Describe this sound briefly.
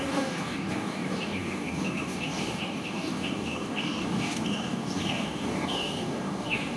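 Insects calling.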